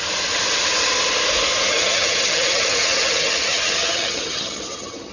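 Water poured from a glass into a hot pot of sautéed rice, hissing and steaming as it hits. The hiss starts with the pour, holds steady, then dies down near the end.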